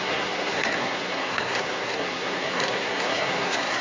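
Virgin River water flowing and splashing steadily around wading legs, with two sharp clicks about a second in.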